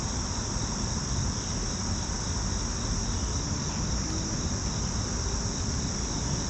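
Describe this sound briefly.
Steady, unbroken high-pitched chorus of insects trilling in the trees.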